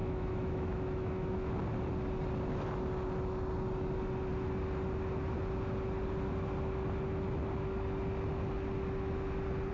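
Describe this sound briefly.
BMW S1000RR's inline-four engine running at a steady cruising speed, one unchanging engine tone under heavy wind rush on the microphone.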